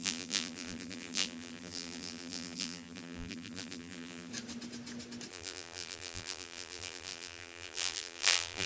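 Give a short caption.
Hand trigger spray bottle squirting degreaser onto an engine block in many short hisses.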